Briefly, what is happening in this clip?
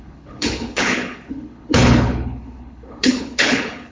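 Chiropractic drop table dropping under thrusts on the mid back.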